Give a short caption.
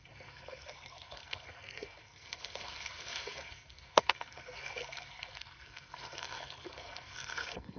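Small waves lapping against a pebbly lakeshore, with scattered clicks and rustles as folding camp furniture is set up and sat in.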